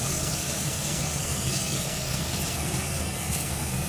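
Potato wedges frying in hot mustard oil in a wok, a steady sizzle over a steady low rumble.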